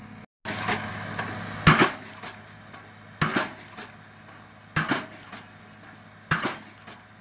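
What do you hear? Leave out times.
Hydraulic pile hammer with a 7-tonne ram driving a 500 mm PHC spun concrete pile.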